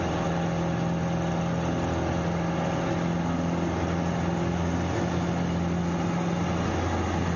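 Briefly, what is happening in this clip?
The Pitts Special S2A's four-cylinder Lycoming engine and propeller running steadily at power, heard from inside the cockpit, its hum wavering slightly in tone a few times as the aircraft goes through aerobatic manoeuvres.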